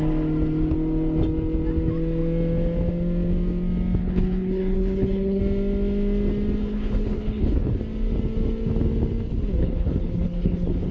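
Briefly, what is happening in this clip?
Honda Civic's SOHC D16A6 four-cylinder engine pulling hard around a track lap, heard from inside the cabin with wind and road noise. The engine note climbs slowly through each gear.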